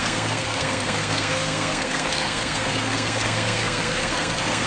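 Steady rain falling and splashing, with a faint low hum underneath.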